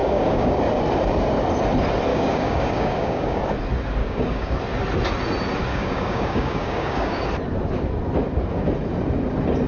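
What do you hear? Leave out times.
A train running, with rattling and clicking from the carriages.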